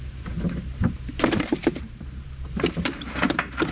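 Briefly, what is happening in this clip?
Irregular clicks, knocks and clatter of gear being handled in a small fishing boat, bunched into two flurries, over a steady low hum.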